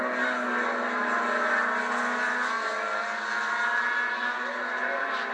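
Race car engines running hard as open-cockpit sports racers go by on the circuit: a steady note of several engine tones at once. It is heard through a TV's small speaker, thin and without bass.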